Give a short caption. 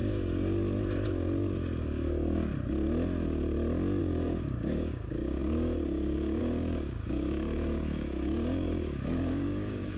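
Dirt bike engine running under way, its pitch rising and falling with the throttle, with scattered knocks and rattles.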